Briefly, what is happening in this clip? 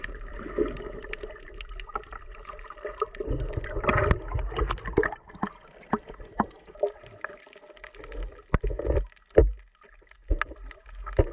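Underwater water noise picked up by a submerged camera.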